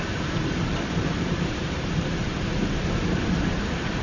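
Steady rain with a low, rolling rumble of thunder, strongest in the middle.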